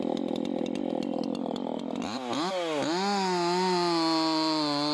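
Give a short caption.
Maruyama 5100S two-stroke chainsaw cutting through hardwood logs at high revs. The engine pitch sags under load as the chain bites and recovers several times.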